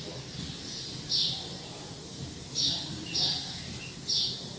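Whiteboard marker squeaking across the board in four short, irregularly spaced strokes as figures are written.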